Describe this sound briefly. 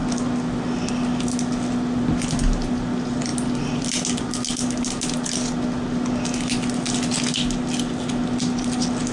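Scattered light clicks and taps of kitchen utensils and dishes being handled, over a steady low hum.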